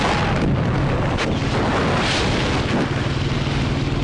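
Royal Enfield single-cylinder motorcycle on the move: loud wind buffeting on the microphone over the engine's low, steady throb.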